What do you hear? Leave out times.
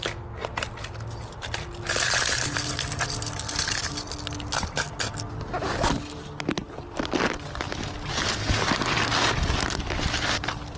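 Clear plastic tackle box handled with gloved hands: irregular clicks and knocks of the lid and the lures inside.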